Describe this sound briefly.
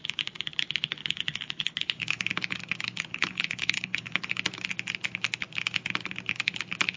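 Steady fast touch-typing on custom mechanical keyboards with lubed switches, a dense run of key clacks. Among the boards are a Sangeo 65 with TTC Panda switches and an Emery 65 with SPstar Ayara switches. The character of the clacks changes a few times as one keyboard gives way to the next.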